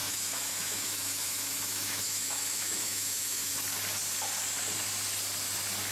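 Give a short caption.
Automated screw-driving assembly machine with a vibratory screw-feeder bowl, running. There is a steady hiss over a low hum, with faint scattered clicks.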